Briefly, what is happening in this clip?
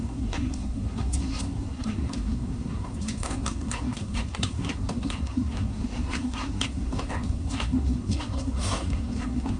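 Close-up eating sounds: a person biting and chewing egg roll and chicken biryani eaten by hand, with many small wet mouth clicks and smacks. A steady low hum runs underneath.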